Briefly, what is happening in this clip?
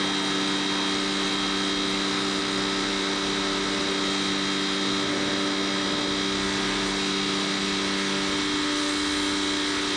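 Electric pressure washer running steadily, its motor hum under the hiss of the water spray.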